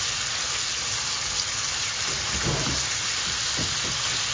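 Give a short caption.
Sliced onions sizzling steadily in hot oil in a nonstick wok, stirred with a slotted spatula, with a few light knocks of the spatula against the pan.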